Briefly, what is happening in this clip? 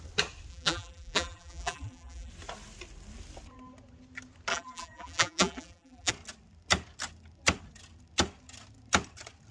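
Machete chopping at green bamboo stems.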